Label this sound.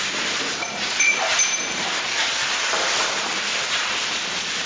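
packaging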